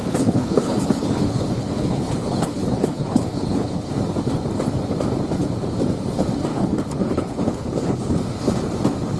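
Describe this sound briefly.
Steam-hauled passenger train running at speed, heard from a carriage window behind a BR Standard Class 4 2-6-4T tank engine: a steady loud rumble, dense with small irregular knocks of the wheels on the track.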